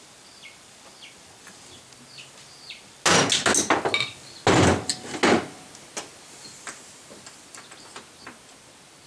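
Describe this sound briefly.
Hammer blows on a truck driveshaft yoke, driving a U-joint bearing cup through it. First come a few separate strikes and a quick cluster of blows.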